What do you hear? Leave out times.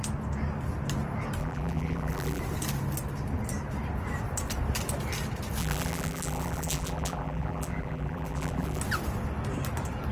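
Australian king parrots moving about: scattered sharp clicks and taps with wing flutters, over a steady low hum.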